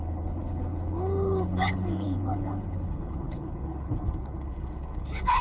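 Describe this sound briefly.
Steady low rumble of a car's engine and tyres heard from inside the cabin while driving.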